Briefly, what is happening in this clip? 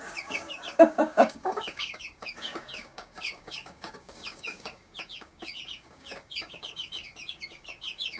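Four-week-old cuckoo Marans chicks peeping continuously in rapid, high-pitched chirps.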